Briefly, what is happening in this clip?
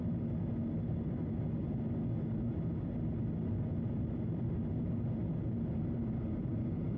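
Steady cabin noise of a Boeing 737-800 heard from a window seat beside the wing during descent: the CFM56-7B turbofans' low drone with a steady hum and rushing airflow.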